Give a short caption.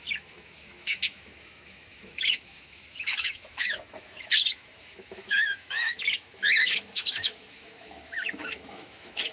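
Caged budgerigars chirping and warbling in short, scattered high calls, some with quick pitch sweeps.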